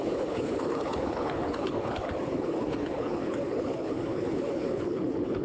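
Steady, loud running noise of a narrow-gauge passenger train, heard from on board as it rolls along the line.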